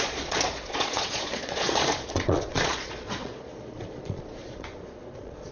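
Foil trading-card packs and a cardboard box crinkling and rustling as the box is opened and its packs taken out, with a sharp snap about two and a half seconds in. After that it is quieter, with a few soft clicks as a stack of cards is handled.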